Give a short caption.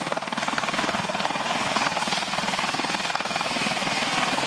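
AH-64 Apache attack helicopters running at close range: the steady noise of the twin-turboshaft engines and rotors.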